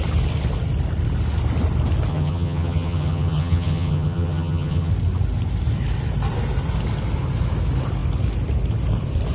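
Steady low rumble of a ship's engine heard on board while under way, with wind and water hiss over it.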